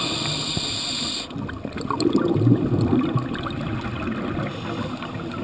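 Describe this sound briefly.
Scuba diver breathing through a regulator, heard underwater.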